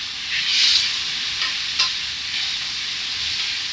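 Chicken and sausage pieces sizzling in a stainless steel frying pan while a wooden spatula stirs and scrapes through them. The sizzle surges louder just under a second in, with a few short scrapes of the spatula after it.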